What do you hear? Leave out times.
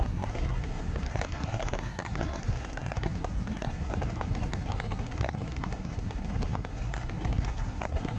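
Steady heavy rain, with countless separate drop taps over a continuous low rumble.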